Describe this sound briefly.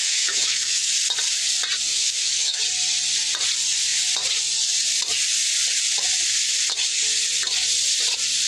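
Pork pieces sizzling in a hot metal wok.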